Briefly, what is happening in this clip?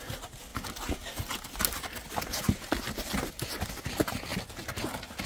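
Horses' hooves clopping at a walk on a sandy dirt trail: a faint, irregular run of soft clops.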